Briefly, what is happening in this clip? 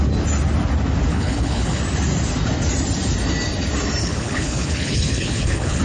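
Freight train of autorack cars rolling past on a curve: a steady rumble of steel wheels on the rails, with faint high wheel squeal now and then.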